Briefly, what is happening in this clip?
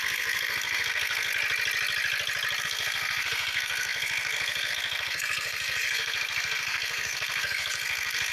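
A homemade mini tractor's 4.5 HP single-cylinder diesel engine runs steadily while the tractor pulls a cultivator between crop rows.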